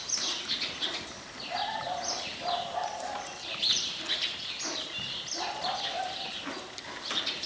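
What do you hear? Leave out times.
Small birds chirping over and over, with the soft hoofbeats of a horse working on sandy arena footing beneath them.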